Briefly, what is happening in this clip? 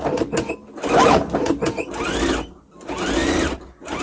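Husqvarna Viking sewing machine stitching a dart through fabric in runs.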